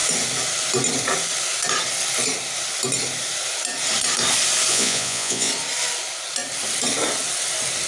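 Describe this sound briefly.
Fiddlehead ferns (niuro) sizzling in hot oil in a metal pan, with a metal spatula repeatedly scraping and stirring them.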